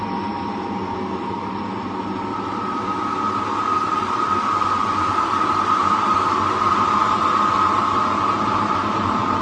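The 'Well to Hell' tape, claimed to be screams recorded from a Siberian borehole: a steady noisy roar, with a higher band of sound growing louder about three and a half seconds in.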